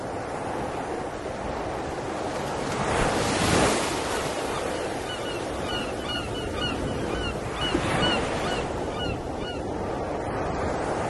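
Ocean surf washing in, with two louder swells of breaking waves, and a string of short, high bird calls over it through the middle.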